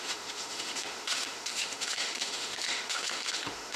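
A tarot deck being shuffled by hand, overhand, one packet of cards slapped onto the other: a quick, irregular run of crisp card snaps that stops just before the end.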